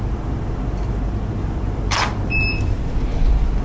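Nikon D750 DSLR shutter firing once: a single sharp click about halfway in, followed shortly by a brief high beep.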